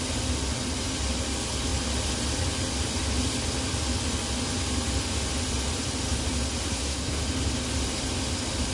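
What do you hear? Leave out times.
A cobbler's finishing machine running steadily with a low hum and a hiss of abrasion as the new rubber heel of a resoled shoe is sanded on its wheel.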